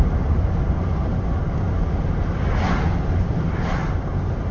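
Steady road and engine rumble inside a pickup truck's cab while cruising on a paved highway. Two brief swells of hiss come about three and four seconds in.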